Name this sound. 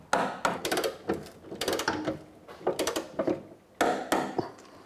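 torque wrench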